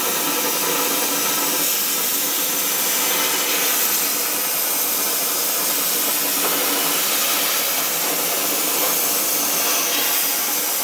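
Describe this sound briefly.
Arcdroid CNC plasma cutter's torch cutting thin 2 mm metal sheet: the plasma arc gives a loud, steady hiss that does not break as the torch travels along the cut.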